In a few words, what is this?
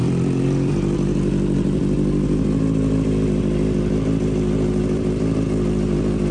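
motorcycle engine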